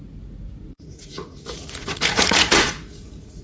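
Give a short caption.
Baking paper being peeled and crinkled away from the sides of a baked sponge cake.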